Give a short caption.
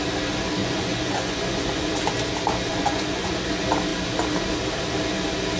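Homebrewed wheat beer (a Belgian-style wit) pouring from a swing-top glass bottle into a tulip glass, a steady stream filling the glass as the foamy head builds, with a few short faint glugs along the way.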